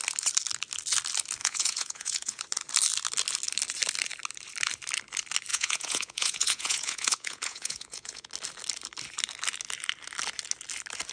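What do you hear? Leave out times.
Foil wrapper of a Pokémon booster pack being torn open and crinkled by hand.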